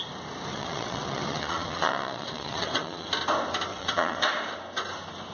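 Heavy-haul convoy of Goldhofer multi-axle modular trailers on the road, giving a steady engine and rolling noise. From about one and a half seconds in comes a run of short, sharp clanks and knocks.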